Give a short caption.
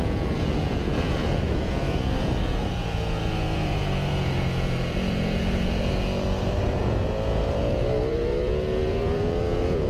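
Ducati Panigale 1199R's 1198 cc V-twin engine at track speed, heard from on board under heavy wind noise. The revs fall away as it slows.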